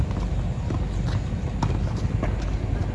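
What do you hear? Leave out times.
Tennis rally on a hard court: a ball struck by racquets and bouncing, a few sharp pops at uneven intervals over a steady low background rumble.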